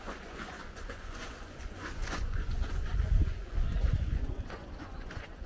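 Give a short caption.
Footsteps of a person walking, with faint voices of people in the background.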